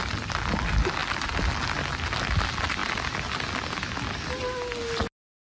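Outdoor rain ambience: light rain falling, an even hiss with many small drop clicks, and low thumps about one second and two seconds in. A short faint tone sounds just before everything cuts off suddenly near the end.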